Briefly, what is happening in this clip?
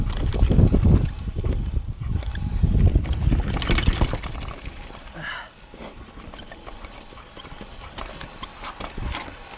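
Mountain bike rolling fast down a rocky gravel trail, heard from a helmet camera: tyre rumble, wind on the microphone and the bike rattling over stones.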